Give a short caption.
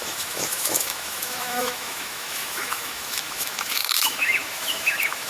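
Vervet monkeys foraging on dry ground: scattered rustling and crunching in dry leaves and litter.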